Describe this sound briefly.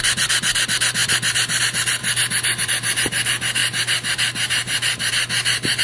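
Stuart 10V single-cylinder model steam engine running on compressed air: a fast, even chuffing of hissing exhaust pulses.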